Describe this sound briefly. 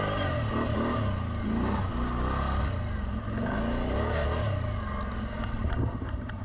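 CFMoto Terralander 800 ATV's V-twin engine being ridden hard over sand, its pitch rising and falling again and again as the throttle is opened and closed, with some rattling from the machine.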